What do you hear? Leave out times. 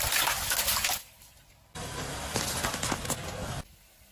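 Car tyre crushing objects on asphalt in separate short clips.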